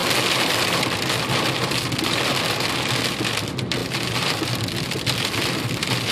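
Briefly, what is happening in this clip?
Hail pelting a car's roof and windows, heard from inside the car: a dense, loud clatter of countless small hits.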